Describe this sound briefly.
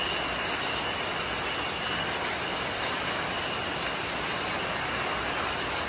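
Filled glass soda bottles jostling and clinking against one another as they ride a bottling-line conveyor, over the steady running of the line's machinery. It is a dense, unbroken clatter at an even level.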